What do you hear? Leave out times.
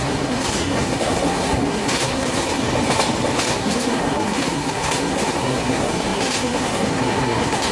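Passenger train running at speed, heard from on board: a steady rumble of the coach's wheels on the track.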